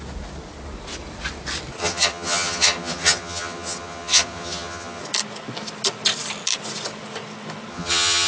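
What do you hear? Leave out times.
Scattered sharp taps and clicks of a wooden dowel handle being worked on a workbench.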